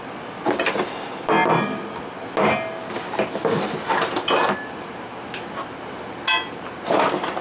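Small AR500 steel armor plate handled and set down on a wooden table, with paper and cardboard mailer rustling and three sharp metallic clanks, the one near six and a half seconds in ringing briefly.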